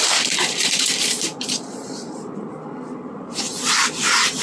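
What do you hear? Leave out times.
Plastic packaging crinkling and tearing in several long bursts with short pauses, as a tablet flip case is pulled out of its plastic bag.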